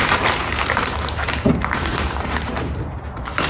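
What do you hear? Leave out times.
Transfer paper being peeled off a vinyl hood stripe.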